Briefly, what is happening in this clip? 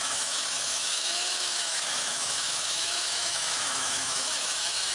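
Electric angle grinder converted to a chainsaw with a bar-and-chain attachment, running at speed as its chain cuts through a log. The sound is steady and unbroken.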